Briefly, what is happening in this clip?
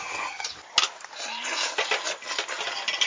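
Cooked river snails being sucked out of their shells: wet slurps, broken by repeated sharp clicks of shell.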